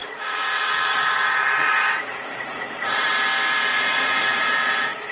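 Sound decoder in an HO-scale Santa Fe diesel model locomotive blowing its horn in two long blasts of about two seconds each, over the steady hum of its simulated diesel engine.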